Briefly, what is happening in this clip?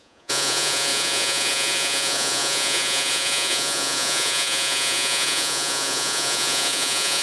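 An electric drill boring a hole in a metal plate in a few short bursts, its whine rising and falling with each burst.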